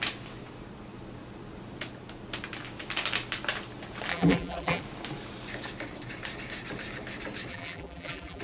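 Light clicks and taps from handling a plastic jug of Floetrol over paper paint cups, with one sharp knock about four and a half seconds in.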